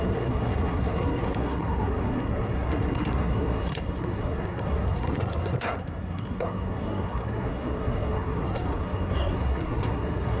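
Steady low rumble of wind and distant city traffic on an action camera high on a building face. Scattered metallic clinks of rope-access hardware come through it, with a sharper knock about five and a half seconds in.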